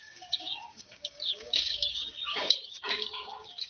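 Hands squeezing and crumbling dry, gritty lumps in a steel bowl: crunching and gritty rustling as they break apart, with a sharper crunch about two and a half seconds in.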